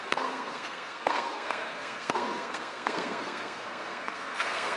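Tennis ball hit back and forth in a baseline rally on a clay court: sharp racket hits and ball bounces about once a second, each ringing briefly in the hall, over a steady hiss.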